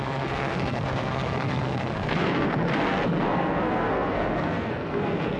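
Battle noise of bombs exploding and guns firing around a warship under air attack, a continuous rumble. A steady low aircraft engine drone underneath fades out about one and a half seconds in as the blasts grow louder.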